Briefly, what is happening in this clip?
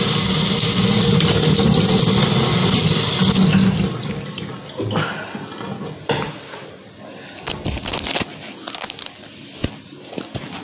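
Kitchen tap running into a sink as water is splashed on the face to wash off makeup.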